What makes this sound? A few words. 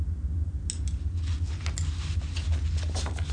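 paper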